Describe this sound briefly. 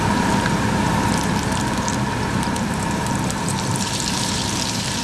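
Falafel patties sizzling as they deep-fry in a pan of hot oil, a steady crackling hiss of bubbling oil with a steady hum underneath.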